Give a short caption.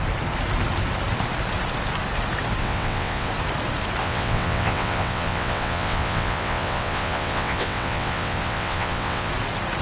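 Steady rain falling: an even hiss with many fine drop ticks and no let-up.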